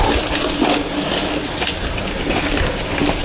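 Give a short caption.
Mountain bike rolling along a dirt and gravel trail: tyre noise and scattered clicks and rattles over bumps.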